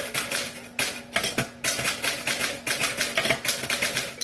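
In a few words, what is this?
typewriter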